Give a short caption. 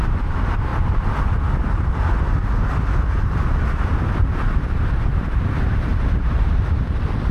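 Steady road and wind noise of a car being driven: a loud low rumble with a hiss of tyres and air above it.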